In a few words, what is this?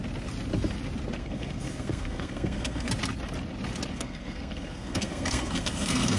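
paper bag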